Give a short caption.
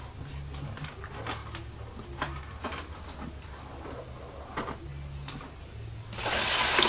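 A small Lego Technic motor whirring, switching on and off, as the garbage truck's rear loader works, with scattered clicks from the plastic mechanism and crackling of a plastic trash bag.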